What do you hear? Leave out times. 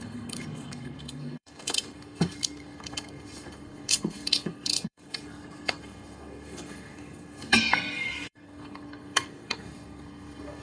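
Hand tools working a KTM Duke's front fork and axle bolts: sharp, irregular metallic clicks from a socket ratchet and a long hex key on the fastenings.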